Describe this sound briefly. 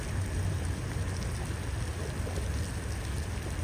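Steady light patter of water on a puddle and wet ground, with a few faint ticks over a low rumble.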